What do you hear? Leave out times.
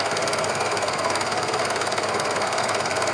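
Super 8 cine projector running: a steady mechanical whirr with a fast, even clatter of the film being pulled through the gate.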